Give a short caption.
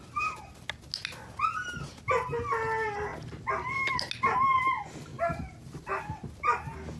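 A four-month-old puppy whining and yipping in many short, high calls that bend up and down in pitch.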